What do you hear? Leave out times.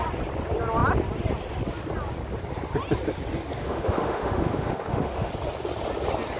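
Wind buffeting a phone microphone as a steady, uneven low rumble, with faint voices in the background.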